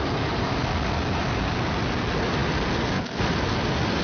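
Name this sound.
rocket engine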